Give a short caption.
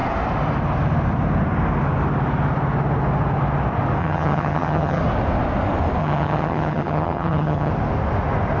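Steady noise of dense multi-lane highway traffic passing close by: tyre roar and car engines running on without a break.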